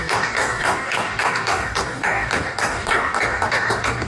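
A small audience applauding, many hands clapping at once, gradually tapering off toward the end.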